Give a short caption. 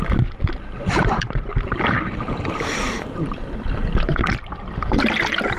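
Scuba diver breathing through a regulator underwater.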